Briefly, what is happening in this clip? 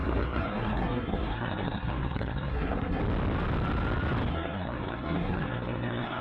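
Motors of a 240 mm FPV racing quadcopter running continuously. Their whine rises and falls in pitch several times as the throttle is punched and eased during flips and dives.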